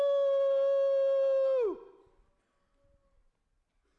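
A man's long, high, steady "woo!" cheer held on one pitch, which drops and cuts off about two seconds in.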